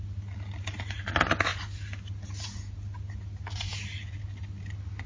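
A page of a glossy photobook being turned by hand: paper rustling and crackling, loudest about a second in, with two softer rustles as the page is laid flat.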